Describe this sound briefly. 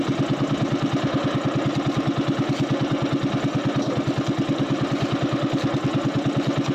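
Small engine of a motorized outrigger fishing boat running steadily under way, a loud, rapid, even beat that holds unchanged throughout.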